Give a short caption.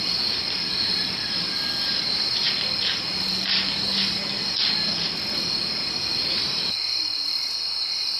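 Steady, high-pitched chorus of crickets.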